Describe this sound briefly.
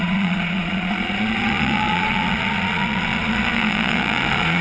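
SK Light modified race car's engine at racing speed, heard from inside the cockpit.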